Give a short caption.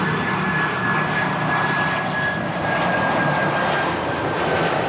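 Four-engine Boeing 747-400 jet engines of a KLM jumbo passing low and loud. The noise builds steadily as the aircraft approaches, with a high fan whine that slowly drops in pitch.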